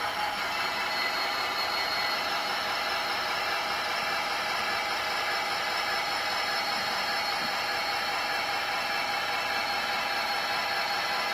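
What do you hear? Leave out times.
Zimo MX645R sound decoder in an OO gauge NIR class 111 model diesel locomotive, playing the locomotive's diesel engine sound through the model's small speaker.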